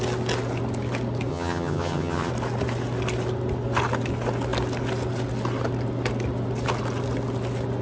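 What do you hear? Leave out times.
Fried fish pieces being tossed by hand in sauce in a glass mixing bowl: wet squishing and liquid sounds with scattered light clicks of fish against the glass, over a steady low hum.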